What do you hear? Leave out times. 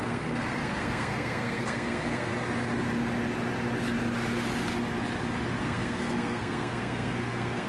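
Steady low mechanical hum, like an idling engine or running motor, with a constant wash of outdoor traffic-like noise.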